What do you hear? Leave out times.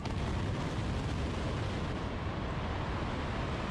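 Steel boiler structure of a coal power plant collapsing in an explosive demolition.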